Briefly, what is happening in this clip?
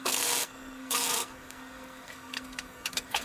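Steel horseshoes being shifted and knocked about on a steel welding table.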